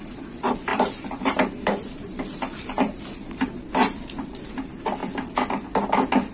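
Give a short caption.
A metal spoon scraping and clinking irregularly against a non-stick frying pan as a khoya (mawa), sugar and nut filling is stirred and cooked down until soft.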